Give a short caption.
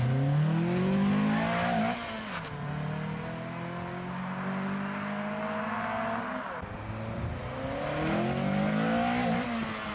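2008 Acura TSX's four-cylinder engine, mostly on its stock exhaust, revving and pulling hard several times, its note climbing and dropping with each rev.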